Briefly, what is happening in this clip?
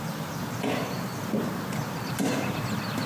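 A handful of sharp, separate knocks and clicks.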